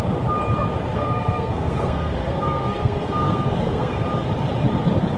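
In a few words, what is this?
backup alarm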